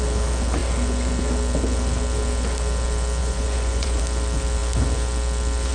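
Steady low electrical mains hum, with a few faint clicks about two and a half to four and a half seconds in.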